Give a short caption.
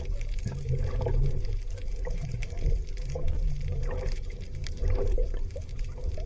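Seawater sloshing and gurgling around an action camera riding at the sea surface, over a steady low rumble.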